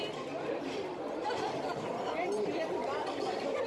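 Indistinct chatter of many voices in a busy dining room, steady throughout, with no single voice standing out.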